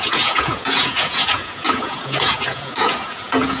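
Steel spatula scraping and knocking against a wok while stirring frying chicken pieces, in quick strokes about two a second, over a faint sizzle of the oil.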